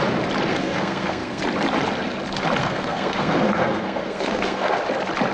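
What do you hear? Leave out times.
A swimmer's front-crawl strokes splashing through pool water, an irregular run of splashes and churning water.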